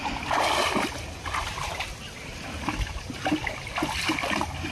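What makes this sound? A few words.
water splashing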